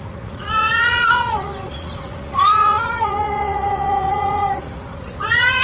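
A cat meowing loudly three times: a short call about half a second in, a long one held steady for about two seconds, and another rising call near the end.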